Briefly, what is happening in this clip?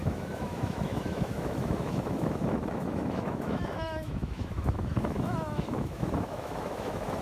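Wind buffeting the microphone over shallow surf washing up the sand.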